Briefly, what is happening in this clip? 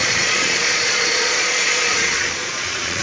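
Argon (TIG) welding arc hissing steadily, with a faint steady whine underneath.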